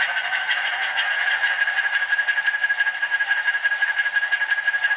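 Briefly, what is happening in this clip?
Sound decoder in a model Alco DL-109 locomotive, playing a simulated startup of twin Alco 539 diesel prime movers through its small onboard speaker, thin and with little bass.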